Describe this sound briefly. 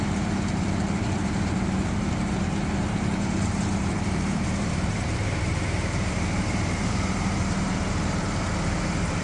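Tractor diesel engine running steadily at working speed, driving a silage bagger, mixed with the clatter of the bagger's machinery as chopped corn silage is fed into it from a forage wagon.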